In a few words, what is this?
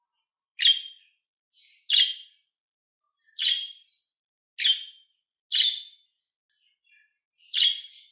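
budgie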